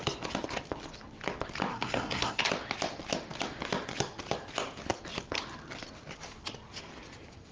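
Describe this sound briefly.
A deck of oracle cards being shuffled by hand: a fast run of card flicks and clicks.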